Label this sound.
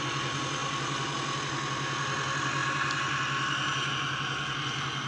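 truck engine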